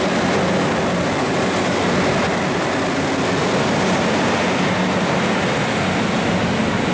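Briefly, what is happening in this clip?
Diesel limited-express train pulling out of the station and running past.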